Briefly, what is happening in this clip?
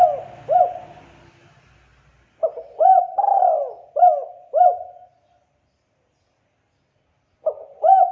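Spotted dove cooing.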